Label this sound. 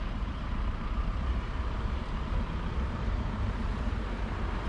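car horn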